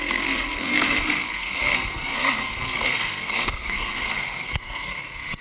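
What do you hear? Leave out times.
Dirt bike engine revving up and falling back again and again as the rider works the throttle around a motocross track, heard from the bike's handlebar-mounted camera, with rushing noise over it.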